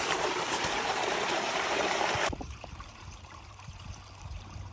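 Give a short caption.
Running water on a flooded hiking trail, flowing steadily.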